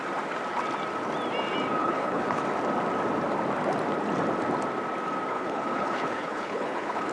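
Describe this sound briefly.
Choppy river water sloshing and lapping, with an unbroken thin high tone running through it.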